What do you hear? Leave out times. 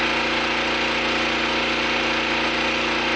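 Pressure washer engine running at a steady speed while a surface cleaner is worked over a concrete driveway.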